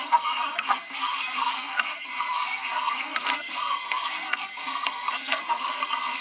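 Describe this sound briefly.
Siser Romeo vinyl cutter cutting white EasyWeed heat transfer vinyl: its motors whir steadily as the blade carriage travels, with frequent small clicks throughout.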